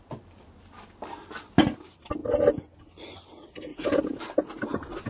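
Clunks, knocks and scrapes of a heavy 02M gearbox casing being lifted and slid onto an engine's adapter plate, with a sharp metallic knock about two seconds in. Short grunting, straining breaths come with the effort.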